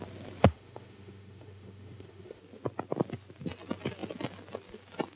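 Surface noise of an old film soundtrack: a steady hiss and low hum with scattered clicks and pops, one louder pop about half a second in.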